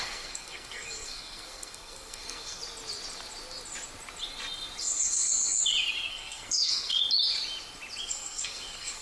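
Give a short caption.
Woodland birdsong.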